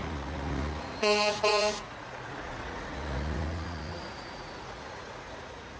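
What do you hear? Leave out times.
Semi trucks driving past with diesel engines rumbling and sounding their air horns.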